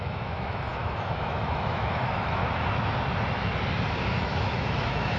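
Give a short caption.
Four-engine Boeing 747-400 airliner's jet engines on landing approach.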